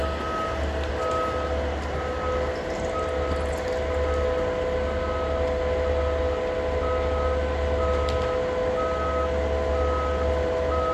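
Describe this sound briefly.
Loaded forestry forwarder on bogie tracks backing up.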